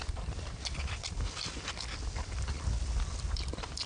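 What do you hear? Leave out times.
Mukbang eating sounds: scattered sharp clicks and crunches of chewing and of chopsticks working cup noodles in a paper cup, over a steady low rumble.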